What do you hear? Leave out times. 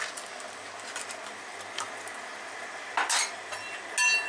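Chicken curry simmering in a metal kadai on a gas burner, a steady bubbling hiss with scattered small clicks.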